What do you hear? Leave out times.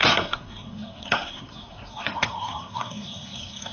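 Sharp metallic clicks and clanks of scooter rear drum brake shoes and their return springs being handled and fitted onto the brake backing plate.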